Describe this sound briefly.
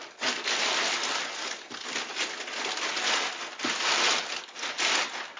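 Clear plastic packaging crinkling and rustling in irregular bursts as a rolled inflatable kayak is worked out of its bag and film wrap.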